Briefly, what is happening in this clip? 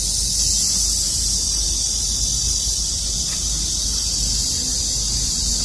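A steady, shrill chorus of cicadas buzzing, with a low rumble underneath.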